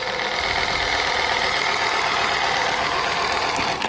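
Ryobi One+ 18V power caulk gun (P310G) running: its electric motor drives the plunger rod steadily to push caulk out of the tube, with an even, unchanging hum that cuts off right at the end.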